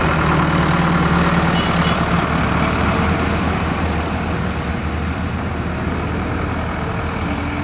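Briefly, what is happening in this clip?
Diesel tractor engines running as tractors drive slowly past one after another, a Case International 885 among them.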